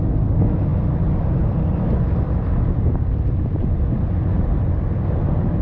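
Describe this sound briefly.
Dodge RAM 3500 pickup driving along a rough dirt track: a steady low engine and tyre rumble, with wind buffeting the hood-mounted camera microphone and a few short knocks from the rutted ground.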